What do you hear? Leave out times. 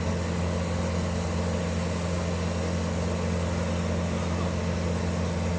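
Compact tracked skid-steer loader's diesel engine running at a steady, even speed, a constant drone with no revving.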